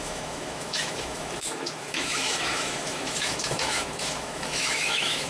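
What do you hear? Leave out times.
A thin stream of tap water running onto a swimming crab and a wooden cutting board, with scattered clicks and scrapes of crab shell being handled and rinsed.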